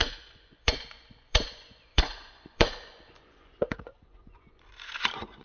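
A hammer strikes the back of a froe five times in an even rhythm, each blow ringing briefly as the blade is driven down into a block of ash. Near the end comes a crackle of the wood tearing apart as the froe is levered to split off a shingle.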